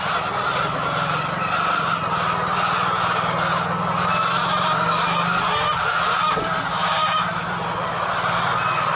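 A large flock of white laying hens clucking and calling in a continuous din, with a steady low hum underneath.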